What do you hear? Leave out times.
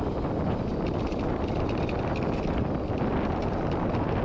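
Wind rushing over an action camera's microphone as a mountain bike rolls fast downhill on a loose dirt track, a steady loud noise mixed with the crunch of knobby tyres on dirt and small rattles from the bike.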